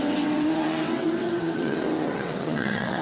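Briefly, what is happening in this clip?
Car engine under hard throttle as it drives past.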